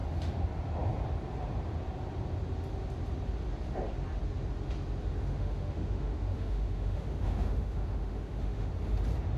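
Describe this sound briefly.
Toronto subway train accelerating away from a station, heard from inside the car: a steady low rumble of wheels on rail with a few sharp clicks.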